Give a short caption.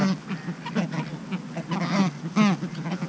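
A flock of American white ibises calling at close range.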